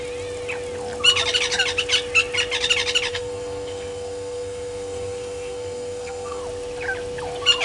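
Brown-headed parrots calling in two bursts of rapid, high-pitched chattering, about one and a half seconds in and again near the end, each a second or two long. A steady hum runs underneath.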